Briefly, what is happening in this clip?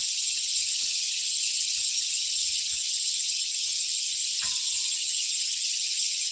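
Steady, high-pitched insect chorus filling the air.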